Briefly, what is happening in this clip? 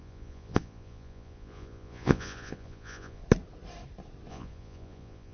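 Camera handling noise against plastic ant containers.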